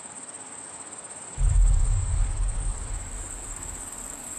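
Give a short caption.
A steady, high-pitched insect chorus of crickets that fades in and runs on throughout.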